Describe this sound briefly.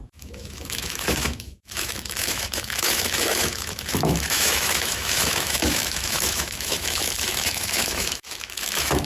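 Plastic snack wrappers crinkling as packs of biscuits and wafers are handled and stacked, with a few sharper knocks as packs are set down. The crinkling breaks off briefly several times.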